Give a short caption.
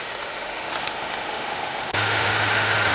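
A car idling while its tyre rolls slowly onto plastic toy vehicles, which crack and crunch under the weight in several separate bursts of snapping plastic. The engine hum changes abruptly between the bursts where one crushing clip cuts to the next.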